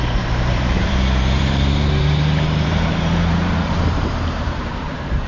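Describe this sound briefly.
Diesel big-rig tractor engines pulling loaded curtain-side trailers past, the engine note climbing in steps as the trucks shift up through the gears, over general road traffic.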